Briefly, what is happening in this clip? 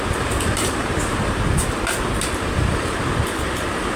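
Steel spoon clinking and scraping against a compartmented stainless-steel thali plate while rice is mixed and scooped, a scattering of short sharp clicks over a steady low hum.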